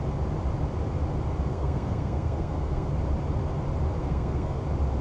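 Steady rushing cockpit noise of an Airbus A320 in flight on approach: airflow around the nose and the air conditioning. The noise is even, with a heavy low rumble.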